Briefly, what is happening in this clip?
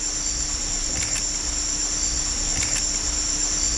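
Steady, unbroken high-pitched chorus of insects chirring, with a faint low hum beneath and two faint double clicks.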